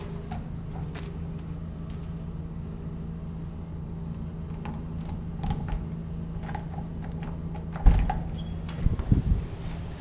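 A bunch of keys jangling and clicking in a door lock as the unit's door is unlocked, with a louder thump about seven and a half seconds in as the door is opened and a few low knocks near the end. A steady low hum runs underneath.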